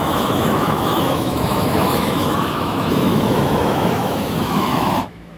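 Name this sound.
propane torch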